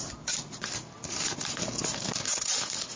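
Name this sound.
paper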